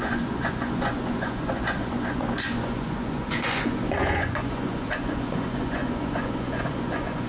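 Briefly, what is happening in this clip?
Small screws and a Phillips screwdriver clicking and tapping as screws are backed out of a variac's metal cover and handled on the table.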